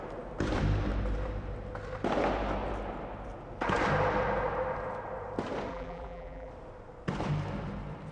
Seaplane Hangar, Lukas form+sound workshop
sonification of the historic Seaplane hangar during the form+sound workshop of Lukas Kühne